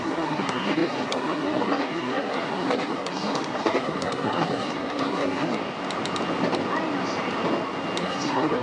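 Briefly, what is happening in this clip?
JR West 223 series electric train running at speed, heard from the driver's cab: a steady rumble of wheels on rail with scattered clicks from the track. A thin, high, steady whine sits over it for much of the time.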